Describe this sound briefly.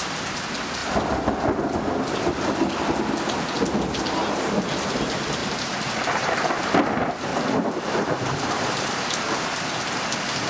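Heavy rain pouring steadily through a thunderstorm.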